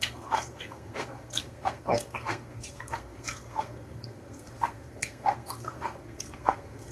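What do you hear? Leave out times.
Cherry tomatoes being bitten and chewed close to the microphone.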